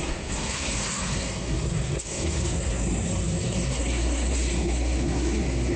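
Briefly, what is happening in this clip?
Light-gauge steel keel roll forming machine running: the drive motor and forming rollers make a steady mechanical drone with a thin high whine over it as the steel strip feeds through.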